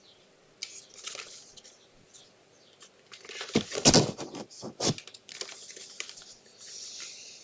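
Cardboard product box being handled and turned over in the hands: fingers rubbing and sliding on the card, with a louder run of scrapes and knocks in the middle.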